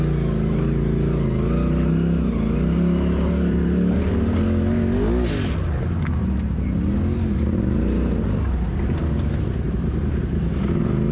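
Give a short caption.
Polaris RZR Turbo side-by-side's engine running under load on a trail, its pitch rising and falling again and again as the throttle is worked. A few brief hisses come through over it.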